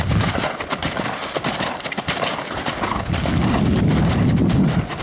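Hoofbeats of a ridden pinto horse moving at a brisk pace over a dirt and sand arena: a steady run of dull thuds. A low rumble swells about four seconds in.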